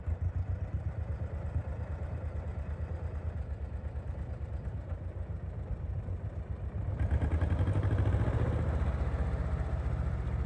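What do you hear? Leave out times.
1940 John Deere LA's two-cylinder engine running with a steady, dense firing beat as the tractor is driven at low speed.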